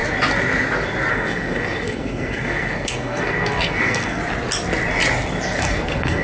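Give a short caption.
Two people eating rice and curry by hand: wet, squelching clicks and smacks from fingers mixing rice on plates and from chewing, scattered irregularly over a faint steady hum.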